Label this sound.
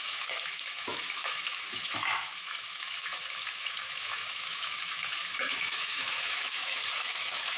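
frying onions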